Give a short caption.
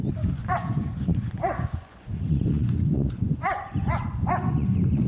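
Young Rottweiler's voice while it plays with a ball.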